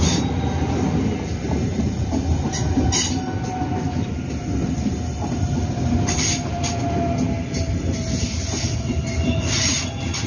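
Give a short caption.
Passenger trains moving through a station: a steady rail rumble with a thin, slowly falling wheel squeal.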